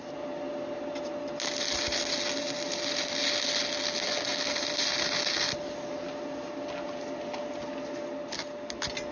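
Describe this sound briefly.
Stick (MMA) arc welding with a Migatronic Focus Stick 160.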